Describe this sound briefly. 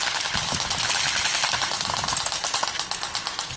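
Airsoft guns firing on full auto: a fast, rattling string of clicks that runs on without a break.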